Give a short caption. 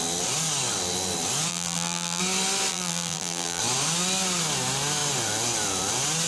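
Two-stroke chainsaw cutting into the base of a large tree trunk at full throttle.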